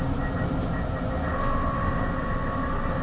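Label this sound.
tram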